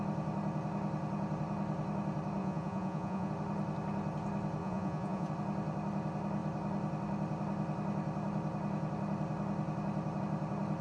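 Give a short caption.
Electric potter's wheel running at a steady speed: a constant motor hum with several fixed tones.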